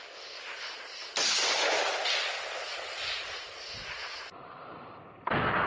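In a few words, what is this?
rifle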